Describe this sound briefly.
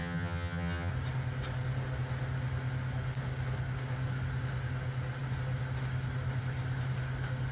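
A steady low hum with scattered small clicks and handling noise.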